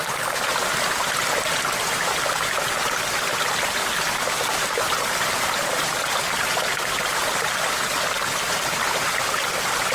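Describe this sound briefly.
Small stream running over rocks: a steady babble of flowing water with many small splashes and gurgles.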